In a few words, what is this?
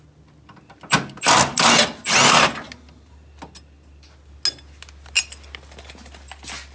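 cordless ratchet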